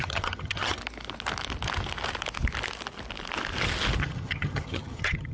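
Clear plastic packaging bag crinkling and rustling in gloved hands as a new drop link is unwrapped, a dense run of irregular crackles.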